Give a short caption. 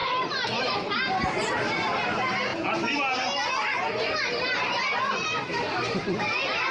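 Many children talking and calling out over one another, a steady noisy chatter of young voices.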